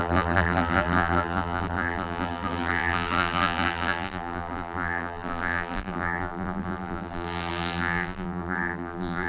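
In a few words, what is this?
diesel locomotive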